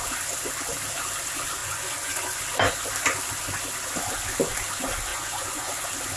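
Zucchini, mushrooms and onion frying softly in a nonstick pan, a faint steady sizzle. One sharp click comes about two and a half seconds in, with a few faint ticks after it.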